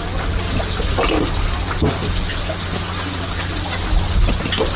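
Knife knocking on a plastic cutting board as sea squirts are cut open, one sharp knock about two seconds in and a few lighter ones near the end, over water trickling into live-seafood tubs and a steady low hum.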